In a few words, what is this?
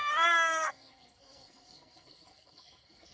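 rooster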